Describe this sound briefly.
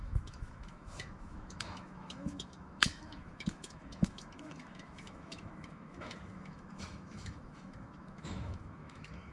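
A hot aluminium pot over a fire, hissing steadily.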